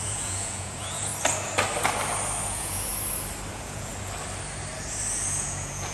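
Radio-controlled racing motorcycles running on the track, their motors making a high-pitched whine that rises and falls as they speed up and slow down. A few sharp knocks come close together about one and a half to two seconds in, over a steady low hum.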